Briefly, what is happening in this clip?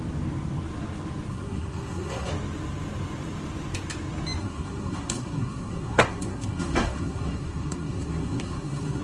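A steady low mechanical rumble with a faint steady hum, and a few sharp clicks and knocks on top.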